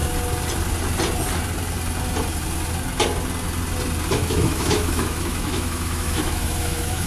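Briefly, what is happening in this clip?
Caterpillar hydraulic excavator working: its diesel engine runs steadily under a low hum while it digs.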